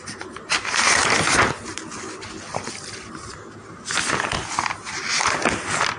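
Paper pages of a softcover book being turned and rustled by hand: a burst of page rustling about half a second in, then a second, longer bout about four seconds in.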